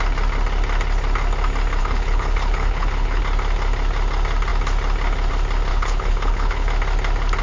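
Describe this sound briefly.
Caterpillar D318 diesel engine of a Link-Belt LS-90 dragline running steadily after a cold start.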